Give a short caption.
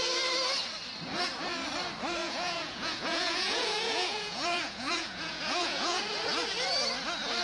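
Small nitro engines of 1/8-scale RC off-road buggies, a Kyosho MP9 Inferno among them, revving up and down as they race.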